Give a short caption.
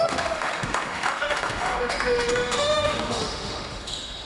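Basketball game in an echoing sports hall: the ball bouncing repeatedly on the hardwood court amid players' calls and shouts.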